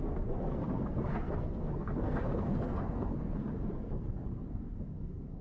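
Rushing, gurgling noise of moving water with small crackles through it, fading out over the last couple of seconds.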